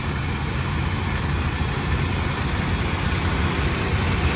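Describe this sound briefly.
Semi truck's diesel engine running steadily with a low hum, slowly getting louder.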